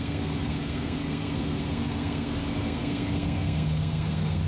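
Tractor engine running steadily, heard from inside the cab, while it pulls a round baler through bean straw. About three and a half seconds in, the hum changes to a lower, slightly louder tone.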